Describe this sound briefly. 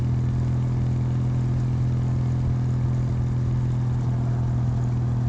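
Kawasaki W800's air-cooled parallel-twin engine running steadily through its stock exhaust while the motorcycle cruises at an even speed.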